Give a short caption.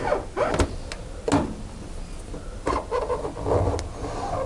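Flathead screwdriver scraping and rubbing along the metal clamp band and rubber door seal of a front-loading washing machine as the band is worked free.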